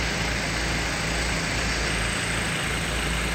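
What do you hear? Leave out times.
Heavy diesel engine of a crawler crane running steadily as it hoists a clamshell grab bucket, with a low rumble underneath.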